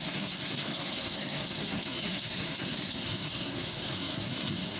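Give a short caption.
New Holland T7.210 tractor's six-cylinder diesel engine running steadily while pulling a Massey Ferguson 186 small square baler, the baler's mechanism clattering as it bales straw.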